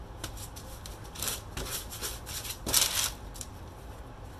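Hands rolling French bread dough on a parchment-paper-lined baking tray: soft rubbing and paper rustling, with a few brief scratchy swishes, the loudest about three seconds in.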